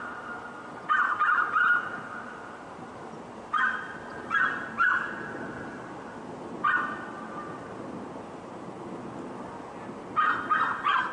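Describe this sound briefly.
Dog barking in short groups of one to four sharp barks.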